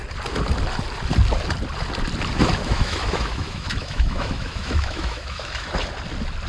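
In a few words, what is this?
water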